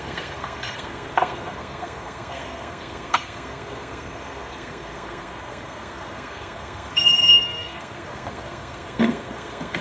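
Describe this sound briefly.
Steel roller chain and sprocket of a rotary tiller's side chain drive being handled, with scattered metallic clinks and knocks.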